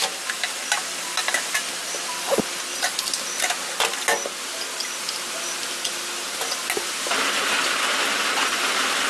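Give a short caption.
Clicks and knocks of cables being handled and plugged into the back of a desktop PC tower.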